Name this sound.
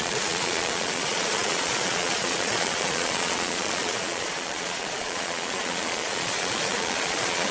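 ocean waves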